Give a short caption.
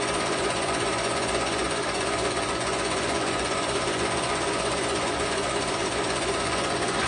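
Home movie projector running: a steady, even mechanical chatter and whir from the film-advance mechanism.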